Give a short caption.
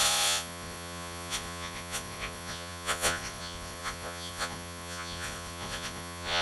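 Screwdriver working the small steel screws of a Brosol 2E carburettor's diaphragm cover, giving scattered metallic clicks and clinks.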